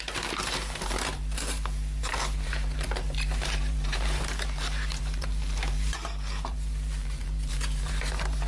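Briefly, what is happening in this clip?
Paper carrier bag rustling and crinkling as it is handled, with small acrylic paint tubes inside being tipped out, giving irregular light clicks and knocks throughout.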